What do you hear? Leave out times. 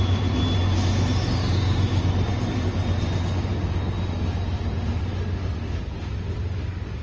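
A Norfolk Southern coal train passing.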